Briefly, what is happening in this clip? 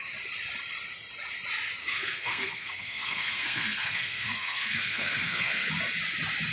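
Union Pacific double-stack intermodal freight train rolling past, a steady hiss of steel wheels on rail.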